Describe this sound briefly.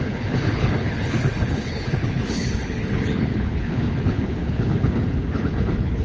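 Freight train passing.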